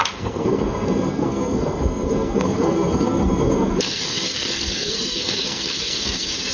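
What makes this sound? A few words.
sizzling food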